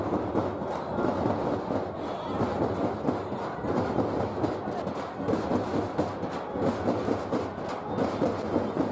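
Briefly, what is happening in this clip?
A group of dappu frame drums beaten with sticks in a fast, steady, loud rhythm, with crowd voices mixed in.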